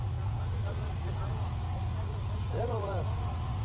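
A steady low engine hum runs throughout, with a person's voice calling out once, rising and falling, about three seconds in.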